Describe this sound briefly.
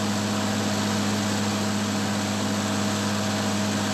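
Massey Ferguson 399 tractor's six-cylinder diesel engine running steadily while driving, heard close up from the driver's seat: a loud, even drone with no change in engine speed.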